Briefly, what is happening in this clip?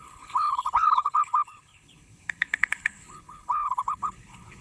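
Zebra dove (perkutut) calling in its 'kerot' (ngerot) style: a series of rolling coos, each a quick run of pulses around one pitch.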